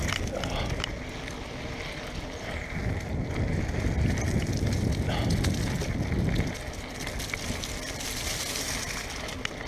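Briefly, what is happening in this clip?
Mountain bike rolling fast down a dirt and gravel trail: tyres running over loose stones with many small clicks and rattles from the bike, under heavy wind rumble on the microphone that swells and eases with speed.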